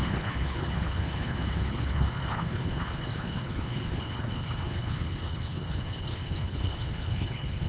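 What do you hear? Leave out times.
Steady high-pitched chorus of crickets and other night insects, with a low hum underneath.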